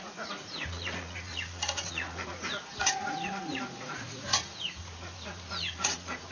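Metal spatula scraping and knocking against a wok while water spinach and meat sizzle in the pan, with a sharp clack every second or so. Birds chirp over it.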